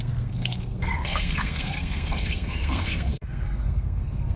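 Water poured from a mug over cut kadam fruit pieces in a plastic colander, splashing and draining through. A heavier, steady pour starts about a second in and stops abruptly after about two seconds, followed by lighter dripping.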